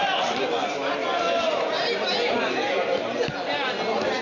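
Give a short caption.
Spectators talking among themselves close to the camera: several overlapping voices in steady chatter, with no single speaker standing out.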